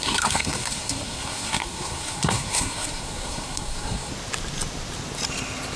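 Small kindling fire of split wood sticks crackling, with scattered sharp pops, the loudest about two and a half seconds in.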